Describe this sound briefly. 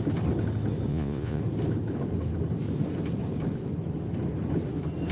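Steady engine and road noise of a moving bus.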